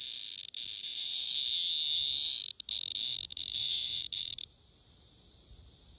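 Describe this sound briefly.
A male black cicada (Cryptotympana atrata) buzzing loudly in a hand while clasped to a female.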